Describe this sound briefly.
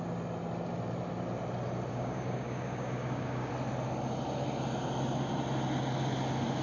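Engine-driven pesticide sprayer running steadily while spraying date palm fruit bunches: a constant engine hum under the hiss of the spray.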